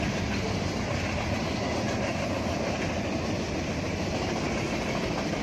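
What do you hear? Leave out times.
A CN freight train of lumber-loaded flatcars and covered hopper cars rolling past at close range, its wheels making a loud, steady noise on the rails.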